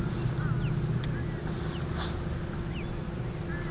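Open-water ambience: a low steady hum with short, faint bird calls scattered through it.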